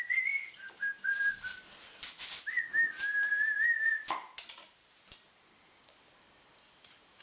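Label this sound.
whistling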